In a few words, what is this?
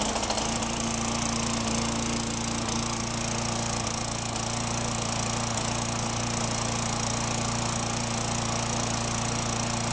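lawn mower engine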